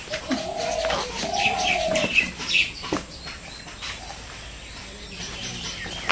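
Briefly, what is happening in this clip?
Birds chirping in the background.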